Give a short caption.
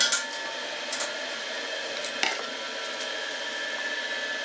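A steady mechanical hum, like a shop machine running, with scattered light clicks and knocks as wooden core-box pieces are handled and fitted together on a bench.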